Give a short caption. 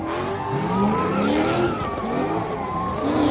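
Cars doing donuts on asphalt: engines revving up and falling back over and over while the tires squeal without a break.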